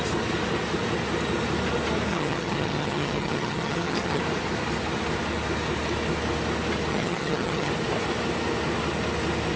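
Large diesel engine idling steadily, an even low drone.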